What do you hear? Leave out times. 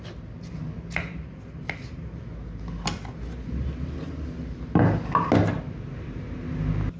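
Kitchen knife dicing a tomato on a wooden cutting board: irregular sharp knocks of the blade on the wood.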